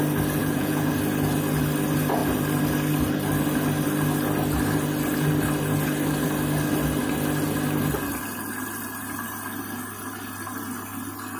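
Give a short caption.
Candy front-loading washing machine on a rinse fill: the drum motor runs with a steady whir as the drum turns the sudsy laundry, over the sound of water running in and sloshing.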